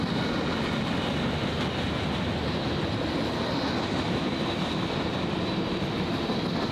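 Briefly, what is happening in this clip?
The cars of a long mixed freight train rolling past steadily: covered hoppers, boxcars and tank cars. Their steel wheels make a continuous rumble on the rails.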